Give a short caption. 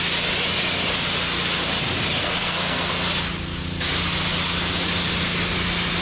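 High-pressure water spray from a self-service car wash wand, hissing steadily against a car's body as the foam is rinsed off, over a steady low hum.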